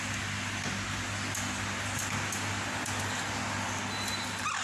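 Steady low hum with a few faint clicks, and a short rising squawk from the young brown-throated conures near the end.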